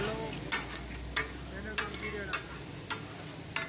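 Two flat metal spatulas clacking and scraping on a hot iron griddle as takka tak meat is chopped and tossed, a sharp clack about every two-thirds of a second with short metallic ringing. The meat sizzles on the griddle beneath.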